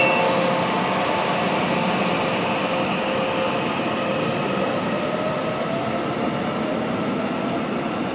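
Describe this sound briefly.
Korail electric subway train pulling out of the station: steady traction-motor whine over the rumble of the wheels.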